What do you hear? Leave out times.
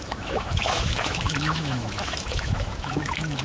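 Wet squelching and small splashes of hands digging through shallow mud and water, with scattered short wet clicks and slaps.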